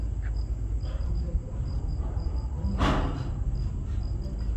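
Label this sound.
cricket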